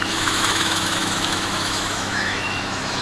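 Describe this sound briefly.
Small wild birds chirping now and then over outdoor ambience.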